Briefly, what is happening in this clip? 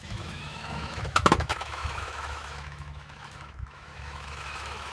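Toy RC car's small electric motor whirring as it drives and jumps, with a few sharp knocks and some heavy low thumps.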